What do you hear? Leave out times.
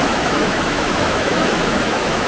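Fast-flowing glacial river rushing over stones, a steady, unbroken sound of water.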